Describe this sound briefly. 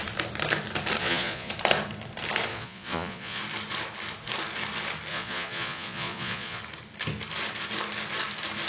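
Potato chips crackling and crunching inside their plastic snack packet as a rolling pin is rolled over it, crushing them to crumbs, with the packet crinkling.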